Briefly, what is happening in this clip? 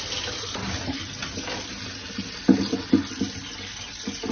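Kitchen faucet running into a stainless steel sink.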